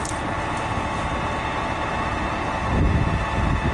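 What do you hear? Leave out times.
Steady rumble and hiss of a moving vehicle.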